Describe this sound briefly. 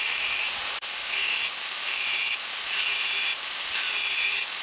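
Angle grinder with a thin cutting disc cutting crosshatch grooves into a steel bar held in a vise.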